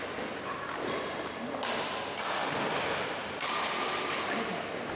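Badminton rackets striking shuttlecocks: four sharp hits, two close together near the middle, one a second later and one near the end, each ringing out in the echo of a large hall.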